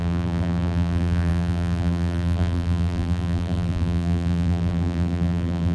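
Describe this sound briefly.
Airbus A320-216's CFM56 turbofan engines passing overhead at height: a steady low rumble.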